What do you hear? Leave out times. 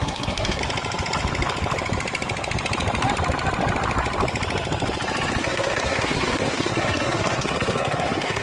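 Engine of a wooden passenger boat running steadily under way with a chugging drone.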